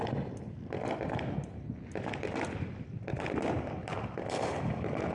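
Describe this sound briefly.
Phantom Fireworks Crown Jewel ground fountain.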